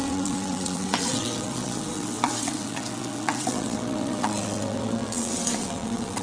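Spatula scraping and knocking in a non-stick kadai as fried onion pieces are scooped out, with hot oil sizzling. A steady low hum runs underneath, and the spatula knocks sharply about once a second.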